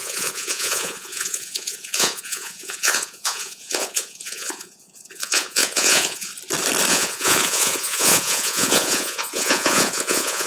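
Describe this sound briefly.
Clear plastic packaging bag crinkling and rustling as a white plastic cake-decorating turntable is pulled out of it.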